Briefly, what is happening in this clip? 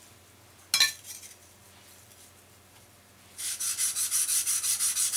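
Deba kitchen knife being sharpened on a soaked whetstone: rapid back-and-forth strokes of the steel blade grinding on the wet stone. A few light clicks and knocks come first.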